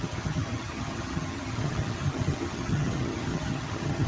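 Steady low machine hum with uneven low rumbling underneath, as background noise with no distinct event.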